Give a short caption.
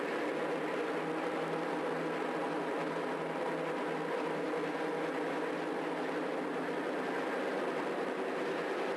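Rio Grande passenger train's F-unit diesel locomotives running under power as the train passes: a steady engine drone with several held tones over the rumble of the train.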